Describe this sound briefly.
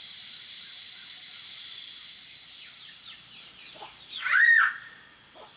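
Chickens clucking and calling over a steady, high-pitched insect drone.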